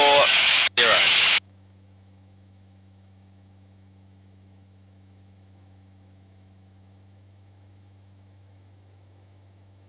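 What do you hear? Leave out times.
Steady low drone of a Jabiru light aircraft's engine in flight, heard through the headset intercom.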